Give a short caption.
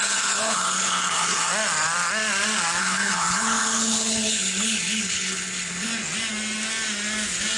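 Traxxas T-Maxx RC monster truck's two-stroke nitro glow engine, revving up and down in a high, buzzing whine as the truck drives.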